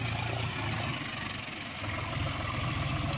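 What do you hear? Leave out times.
John Deere 4WD tractor's diesel engine running.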